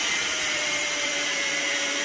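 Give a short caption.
Angle grinder with a thin cut-off disc running and cutting slots into a steel bar: a loud, steady whine that wavers slightly in pitch over a hiss.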